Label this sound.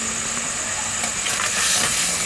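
frying fish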